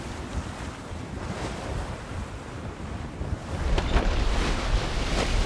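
Wind and sea rushing past a Contessa 35 sailing yacht heeled over in heavy swell, with wind buffeting the microphone. About three and a half seconds in it gets louder, with a few splashes of spray off the hull.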